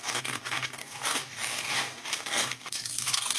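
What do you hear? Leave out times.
Thick, flaky freezer frost in a clear tub being scraped and broken up, a dense, continuous run of crackling, crunching scrapes over a steady low hum.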